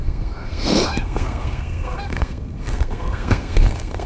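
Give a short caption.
Geese honking, a scattered string of short calls.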